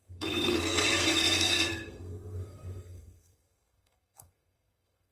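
A rough rasping scrape on a slip-coated potter's wheel head, as it is scraped clean, lasting about two seconds with a low hum beneath, then fading away. A short click before it and another near the end.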